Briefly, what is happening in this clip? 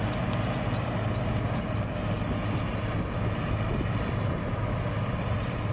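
Bizon combine harvester running steadily while harvesting grain: a constant diesel engine drone together with the hum of its threshing machinery.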